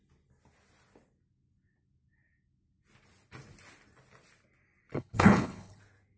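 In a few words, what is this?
balloon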